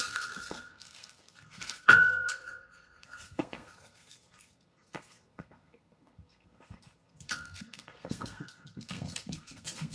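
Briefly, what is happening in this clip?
Kittens playing with their toys: scattered rustling, crinkling and light knocks of paws and toys.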